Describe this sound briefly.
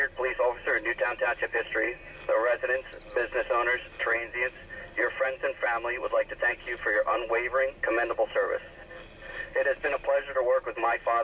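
A police dispatcher's voice over a patrol car's two-way radio, reading out a long announcement with short pauses. The voice sounds thin and narrow, as through a radio speaker.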